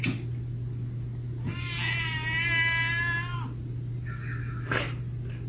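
A domestic cat gives one long, drawn-out meow lasting almost two seconds, and starts another right at the end, over a steady low hum.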